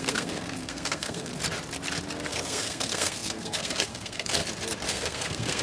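Steady crackling and sizzling of ribeye steaks and dripping fat over hot charcoal inside a drum grill: many fine pops in a continuous hiss.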